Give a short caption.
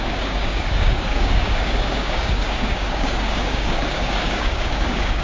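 River water rushing steadily over gravel shallows, with wind buffeting the microphone in low gusts.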